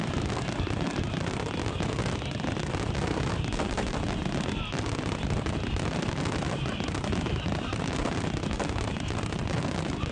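A dense barrage of fireworks: many aerial shells bursting close together in a continuous rumble of booms with rapid crackling throughout.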